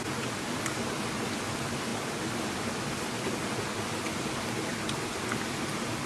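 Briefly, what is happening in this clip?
Steady rushing of a small rocky stream.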